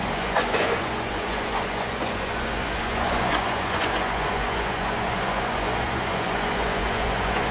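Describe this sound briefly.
Automatic deodorant-stick assembly machine running: a steady hum from its vibratory bowl feeders and drives.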